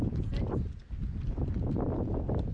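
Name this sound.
wind noise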